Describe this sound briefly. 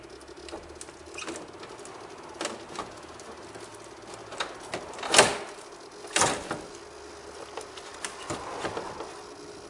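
A new car battery's plastic case being lowered by hand into its tray in the engine bay: several knocks and scrapes against the tray and surrounding panels.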